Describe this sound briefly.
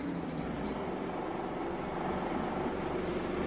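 Scania L94UB bus heard from inside the cabin while driving.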